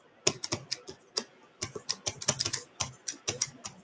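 A stylus tip tapping and scratching on a pen tablet while words are handwritten: faint, quick, irregular clicks, several to the second.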